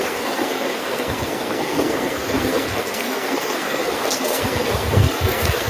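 Steady, even rushing noise with a water-like hiss and no clear pitch, with a few faint low thumps in the last couple of seconds.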